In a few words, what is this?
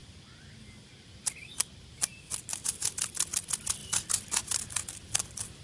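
cicada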